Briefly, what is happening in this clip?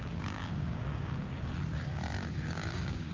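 Several motocross dirt bikes riding a dirt track, their engines revving up and falling back again and again as the riders accelerate and shift through corners and straights.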